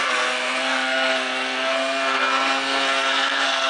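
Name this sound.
chainsaw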